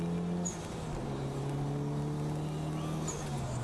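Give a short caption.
Mitsubishi 4B11T turbocharged inline-four of a converted car running on the road, heard from inside the cabin. Its note is steady.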